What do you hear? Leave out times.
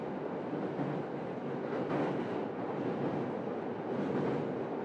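JR East E231-series electric train heard from inside its motor car.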